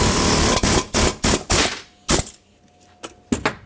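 Pneumatic air hammer driving a valve guide out of a cast-iron Ford 172 diesel cylinder head: one long burst of hammering, then several short bursts, then a few fainter knocks near the end.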